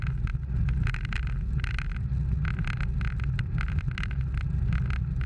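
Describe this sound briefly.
Steady wind rumble on the microphone of an action camera mounted on a road bike moving at race speed in a group, with road noise underneath.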